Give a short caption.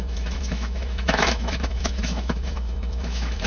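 Keys scraping and jabbing at the tape of a cardboard shipping box, with irregular knocks, clicks and rustles as the box is handled and torn open, over a steady low hum.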